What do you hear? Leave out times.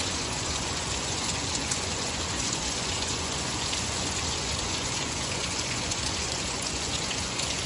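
Heavy rain falling steadily on a waterlogged lawn and its puddles, an even hiss of countless drops.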